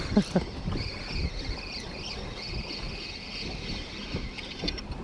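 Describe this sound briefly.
Wind on the microphone and water moving around a kayak at sea.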